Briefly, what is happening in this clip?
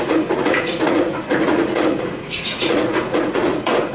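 Coconut cream bubbling and spitting in an aluminium pot as green curry paste fries in it, with a wooden spatula stirring and scraping the pot. Many irregular small pops and clicks.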